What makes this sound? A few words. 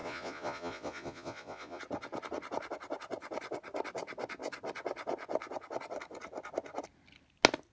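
scratchcard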